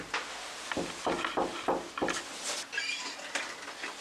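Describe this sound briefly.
A faint steady hum.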